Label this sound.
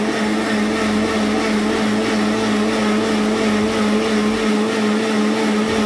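mixer grinder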